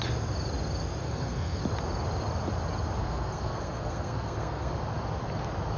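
A chorus of insects keeps up a steady, high-pitched chirring, with a fainter pulsing trill beneath it, over a low steady rumble.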